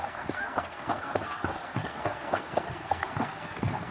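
A child's feet kicking and splashing in lake water while he rides a bodyboard: a quick, irregular patter of small splashes.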